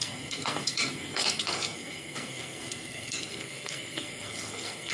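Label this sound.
cutlery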